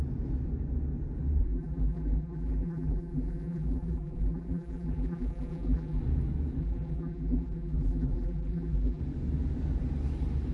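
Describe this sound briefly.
Steady low rumble of a car being driven, heard from inside the cabin.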